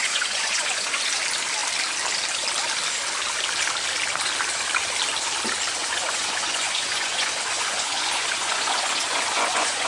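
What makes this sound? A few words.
stream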